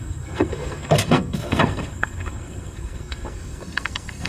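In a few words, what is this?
knocks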